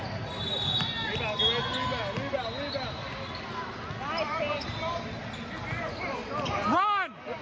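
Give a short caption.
Basketball game on a hardwood gym floor: the ball bouncing.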